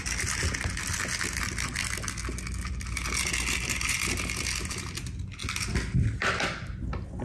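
Light crackling rustle as fingers rub and scatter tiny polymer-clay (fimo) cereal sprinkles over clear slime, with a couple of sharp taps near the end.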